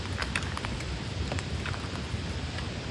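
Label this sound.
leaf rustling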